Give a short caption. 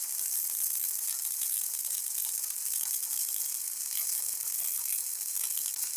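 Shielded metal arc (stick) welding with an E6013 electrode, burning a bead along the joint between steel rebar and a steel plate: a steady crackling sizzle full of tiny pops.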